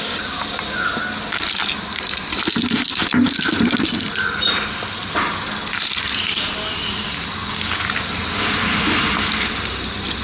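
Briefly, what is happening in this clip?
Cut citron pieces tipped from a bowl and pressed by hand into a plastic jar, with coarse rock salt sprinkled over them.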